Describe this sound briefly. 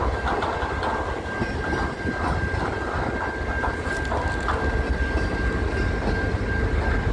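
Container freight train's wagons passing at speed.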